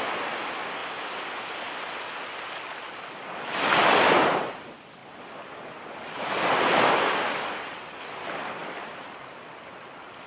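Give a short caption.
Ocean surf.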